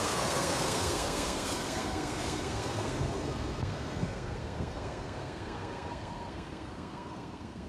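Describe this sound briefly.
ANA narrow-body twin-jet airliner passing low overhead on final approach, gear down.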